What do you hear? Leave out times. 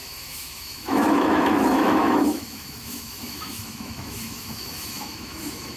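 Sawmill machinery running steadily in the background.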